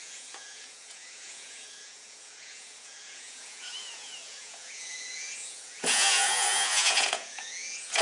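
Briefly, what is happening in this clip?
Hand-held electric starter spinning the Kyosho engine buggy's glow-plug engine: a short burst.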